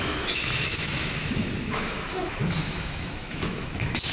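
Basketball bouncing on a hardwood gym floor during a pickup game, with sneakers squeaking. A sharp bounce stands out near the end, and the sounds echo around the gym.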